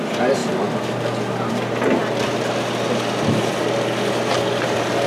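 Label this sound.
food dehydrator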